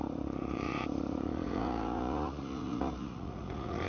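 Single-cylinder four-stroke dirt bike engine running under way on a dirt track. About two seconds in the revs climb and then drop back before picking up again as the throttle is worked.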